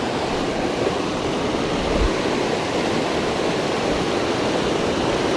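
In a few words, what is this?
river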